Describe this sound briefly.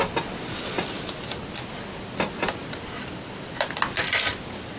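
Masking tape being handled, peeled and pressed down with the fingers to hold a cardboard backing in place: faint scattered crinkles and clicks.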